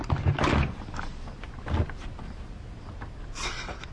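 Light handling noises of an Axial Yeti 1/10 RC rock racer chassis held in the hands: a knock just under a second in, a lighter click around two seconds, and a short rustle near the end.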